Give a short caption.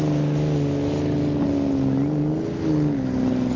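Car engine running and revving.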